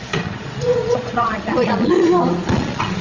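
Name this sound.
fork and bowl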